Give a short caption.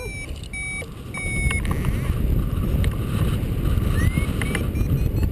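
Wind rushing over the microphone in flight, with a paragliding variometer sounding quick high beeps.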